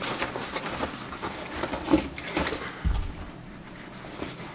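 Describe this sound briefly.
Handling noise from a Toyota Camry front seat being taken apart: its fabric cover, foam cushion and steel frame rustling, scraping and clattering as the cover is pulled off.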